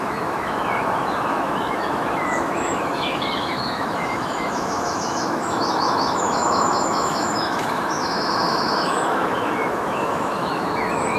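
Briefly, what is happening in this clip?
Wild birds chirping and singing in short high calls and trills over a steady rushing background noise.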